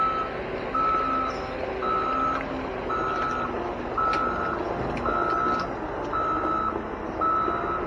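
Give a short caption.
Wheel loader's diesel engine running and revving up and down as it works its grapple.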